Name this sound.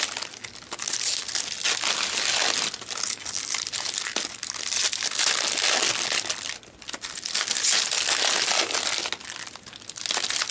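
card wrapper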